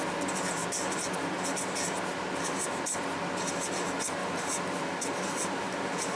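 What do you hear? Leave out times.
Handwriting with a pen: short, irregular scratching strokes, over a steady low room hum.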